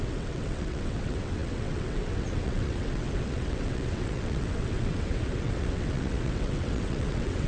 creaking tree branches ... add their calls to those of the birds that share the same space ... blue tit ... pheasant ... buzzard ... crow ... fieldfare ... blackbird ... treecreeper ... wren ... dpa 4060s in parabolic to MixPre3 ...
Malton, UK, 18 November, 07:30